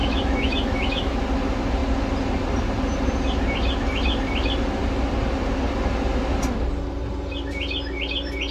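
Eastern whip-poor-will singing its three-note 'whip-poor-will' phrase three times, each phrase about a second long, with a pause of a few seconds between them.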